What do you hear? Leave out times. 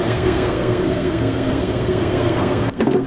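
Steady machine hum with an uneven low rumble underneath.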